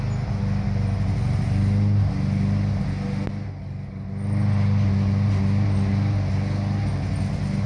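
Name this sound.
motor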